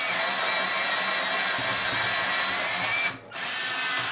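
Afmat fully automatic electric pencil sharpener running, its motor whining steadily while the blades shave a regular wooden No. 2 pencil with a broken tip. It cuts out briefly about three seconds in, runs again for about a second, then stops near the end.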